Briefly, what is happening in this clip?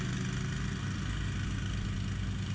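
Commercial zero-turn riding mower's engine running steadily at mowing speed, its hum wavering as the mower moves away and turns back.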